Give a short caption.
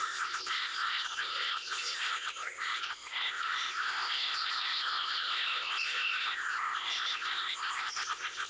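A dense chorus of frogs croaking.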